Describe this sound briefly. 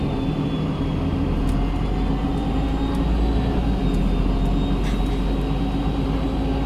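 MAN Lion's City (NÜ 323) city bus heard from the passenger cabin, its diesel engine running low and steady.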